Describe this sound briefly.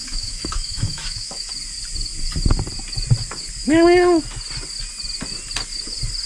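Steady, pulsing high trill of night insects, with scattered clinks and knocks of a ladle and spoons against a cooking pot and plates as food is served.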